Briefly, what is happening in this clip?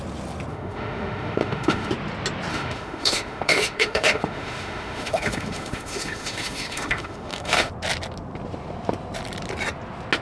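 Water poured into a cooking pot, with scattered clicks and knocks from handling cookware and food packages.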